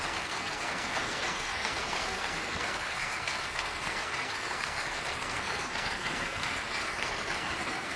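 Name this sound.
applause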